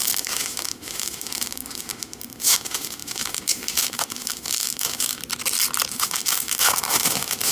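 Foil wrapper of a 2018 Donruss football card pack being torn open and crinkled by hand: a dense run of crackling rips, with the sharpest tears about two and a half seconds in and just before the end.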